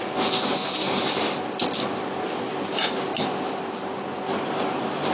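Eating by hand: a mouth noise of chewing about half a second in, then about four sharp clicks of snail shells knocking against the plate as a snail is picked up.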